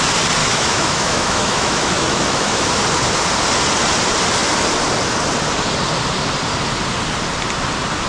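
Rushing mountain creek water, a steady loud rush that cuts off suddenly near the end.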